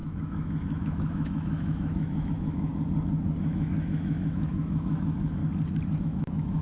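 Steady low throb of a small cargo ship's diesel engine as the ship passes along the river.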